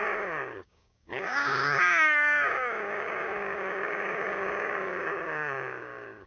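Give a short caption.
Puma (cougar) calling.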